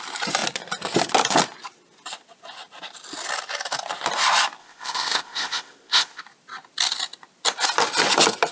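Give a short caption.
Scissors cutting through cardstock in a series of snips.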